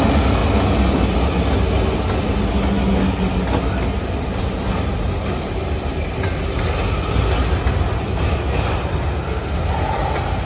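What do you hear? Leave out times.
Two Roberval-Saguenay diesel locomotives rumbling as they approach and pass close by.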